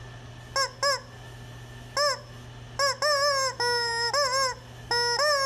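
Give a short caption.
Yellow rubber chicken squeeze toy squawking again and again as it is squeezed, each squawk rising and falling in pitch.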